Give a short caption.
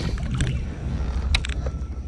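Wind rumbling on the microphone, with scattered clicks and knocks as a fish is handled aboard a small fishing kayak.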